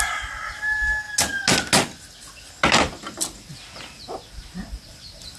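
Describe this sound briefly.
Irregular sharp knocks and thuds.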